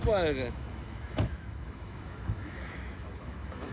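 The door of a Lexus SUV being pushed shut, closing with one sharp slam about one and a half seconds in, over a steady hum of street traffic.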